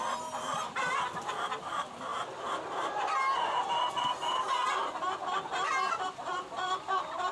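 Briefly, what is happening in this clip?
A flock of hens and roosters clucking continuously.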